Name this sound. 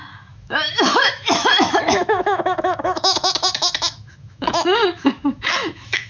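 baby laughter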